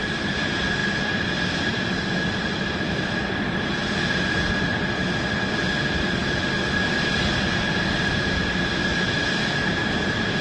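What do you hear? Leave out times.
Mitsubishi F-2 fighter's F110 turbofan engine running steadily on the ground. It makes a high, steady whine over a broad rush of jet noise.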